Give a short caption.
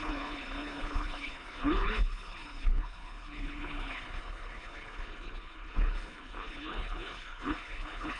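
Vintage motocross motorcycle engine revving up and down as the bike rides off the dirt track and slows.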